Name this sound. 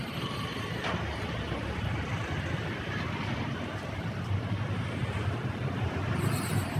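cleaver chopping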